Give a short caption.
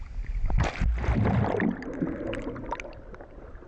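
Waterfall pouring into a pool.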